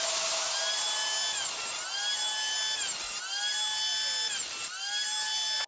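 Electric hand planer, mounted upside down as a jointer, running with a high whine that sags in pitch and recovers several times as it cuts along the edge of a board. The sound stops abruptly near the end.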